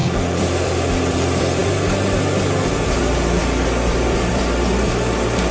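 Thinly sliced beef and onion sizzling steadily in a frying pan while being turned with chopsticks.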